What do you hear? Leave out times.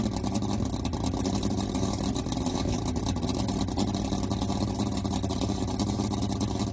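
Yamaha OX66 250 HP two-stroke V6 outboard idling steadily on a cold start after winterizing, burning off its fogging oil.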